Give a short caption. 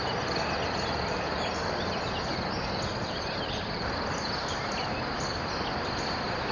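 Steady outdoor ambience: a constant high insect drone with rapid chirping above it, over a low, even rumble from a distant diesel freight train approaching.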